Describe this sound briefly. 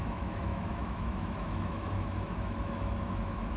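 Cologne KVB Stadtbahn tram running between stops, heard from inside the car: a steady rumble of wheels on the rails with a faint, even whine from the drive.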